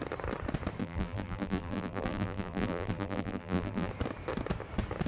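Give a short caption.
Aerial firework shells bursting close overhead in quick succession, a dense, unbroken crackle of many small reports mixed with heavier bangs.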